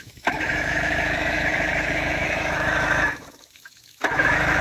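Evinrude 115 two-stroke outboard motor on a flushing hose being started: its sound comes in suddenly under half a second in, runs steadily for about three seconds, cuts out, then comes in again about a second later.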